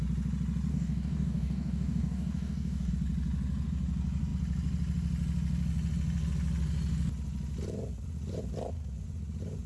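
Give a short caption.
Royal Enfield Interceptor 650's parallel-twin engine running loud through a Barrel Atom aftermarket end can.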